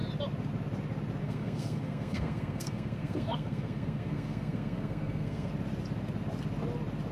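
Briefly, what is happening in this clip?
An engine running steadily with a low, even hum.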